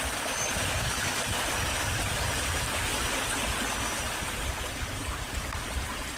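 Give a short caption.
Light rain falling on the surface of a small canal, a soft steady hiss.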